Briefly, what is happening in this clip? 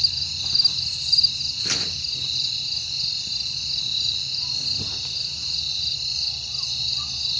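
Crickets chirping: a steady high trill.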